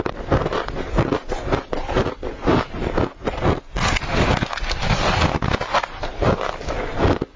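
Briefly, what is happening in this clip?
Freezer frost being bitten and chewed close to a lapel microphone: a dense, irregular run of crisp crunches, one after another with barely a pause.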